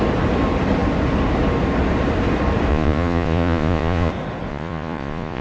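Steady low rumble and hiss of an underground metro station, which falls quieter about four and a half seconds in.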